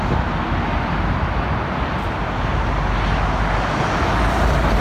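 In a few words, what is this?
traffic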